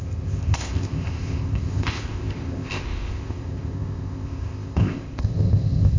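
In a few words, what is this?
car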